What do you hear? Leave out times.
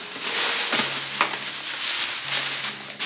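Plastic bags crinkling and rustling as party supplies are handled and dropped into a clear plastic storage bin.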